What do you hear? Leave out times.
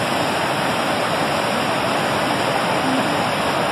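River rapids and small waterfalls rushing, a steady, even noise of falling water.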